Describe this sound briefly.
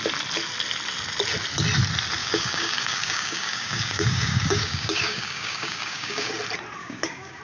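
Chopped onions sizzling in hot mustard oil in a metal kadai, with a metal spatula clicking and scraping against the pan as they are stirred.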